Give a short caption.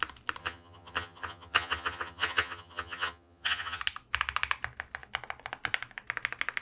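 Typing on an OwLab Mr. Suit (Suit80) gasket-mount TKL mechanical keyboard fitted with Lavender switches.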